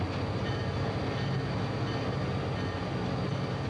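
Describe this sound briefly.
Steady running noise inside the cab of a moving diesel freight locomotive: engine drone and wheels rolling on the rails, with a constant hum underneath.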